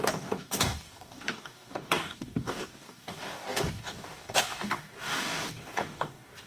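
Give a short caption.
Plastic 5-gallon buckets full of water knocking and clunking as they are lifted and set down in a fiberglass tub, with the wire bail handles clinking. There are many separate knocks throughout.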